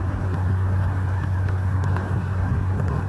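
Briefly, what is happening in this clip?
Young Maltese puppies crawling over each other on a pet pad: faint, irregular light ticks and scratches from their claws and paws.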